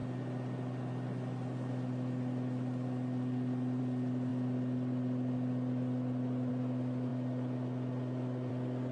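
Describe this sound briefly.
Cabin drone of a Beechcraft Duke B60 in flight: its twin piston engines and propellers run steadily, giving a loud, even, low hum.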